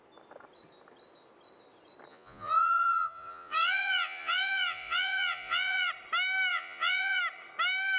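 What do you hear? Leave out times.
Peacocks (Indian peafowl) calling.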